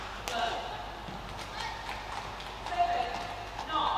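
Badminton rally: sharp cracks of rackets striking a shuttlecock, with short squeaks of players' shoes on the court mat.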